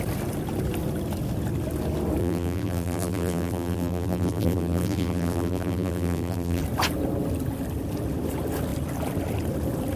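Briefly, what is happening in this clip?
Steady low, noisy seaside rumble of wind and choppy water.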